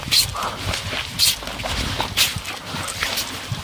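Footsteps on a paved pavement, about one step a second, each a short sharp scuff. A brief laugh comes at the start.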